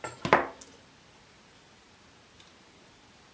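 A couple of sharp plastic knocks about half a second in, as a hot glue gun is set down on a tabletop, followed by quiet room tone.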